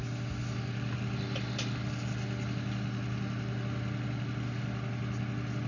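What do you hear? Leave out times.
Steady low hum from a running motor or electrical device.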